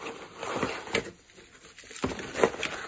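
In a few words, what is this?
bag rustling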